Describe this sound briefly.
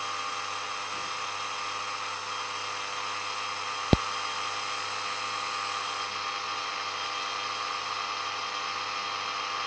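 Kinor 16CX-2M film camera motor starting up and running at a steady speed under PWM drive, its speed phase-locked to a crystal reference, a constant small-motor whir with fixed tones.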